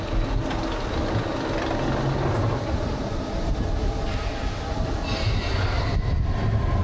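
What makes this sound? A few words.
roller coaster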